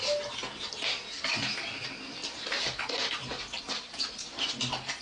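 Eating sounds: people chewing and lip-smacking, a quick run of short smacks and clicks, with one sharper click about a second in.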